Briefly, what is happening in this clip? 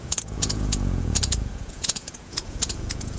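Sperm whale echolocation clicks recorded underwater beside a fishing line: an irregular train of sharp clicks at changing rates over a low rumble.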